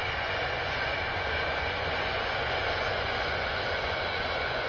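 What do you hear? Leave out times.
Avanti West Coast Class 390 Pendolino electric train passing at speed: a steady rushing hum with a faint whine in it.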